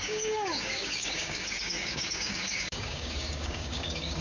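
Small birds chirping in the background. A short falling call sounds in the first second, and a low rumble comes in at about three seconds.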